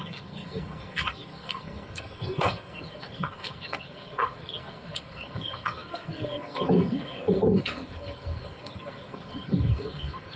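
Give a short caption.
Chickens clucking, with scattered short clinks and knocks of a spoon on a plate.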